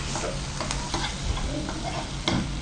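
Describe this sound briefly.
Spoon stirring red chilli chutney into hot tempering oil with dried red chillies and curry leaves in a nonstick frying pan: a steady light sizzle from the still-hot oil, with scattered scrapes and taps of the spoon against the pan. The stove is off, so the sizzle comes from the pan's leftover heat as the chutney is mixed into the tempering.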